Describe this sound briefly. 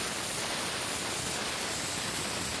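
Machine-guided cutting torch hissing steadily as it cuts a bevel around a steel pipe.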